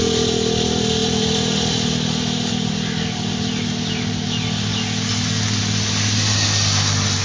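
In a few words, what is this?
engine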